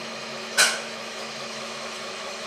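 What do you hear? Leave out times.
Steady electric whir of RC model construction machines as a model low-loader's rear ramps lower.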